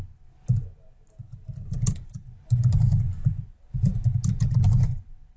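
Computer keyboard being typed on in several short bursts of keystrokes, with brief pauses between them.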